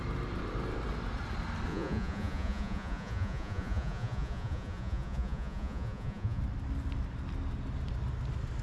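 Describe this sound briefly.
Street traffic with cars passing by, each swelling and fading, over a steady low rumble.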